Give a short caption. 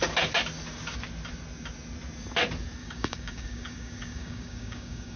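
A few scattered sharp clicks and taps over a faint background.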